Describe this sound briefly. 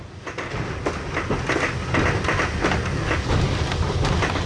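Vintage electric railcar running along its track.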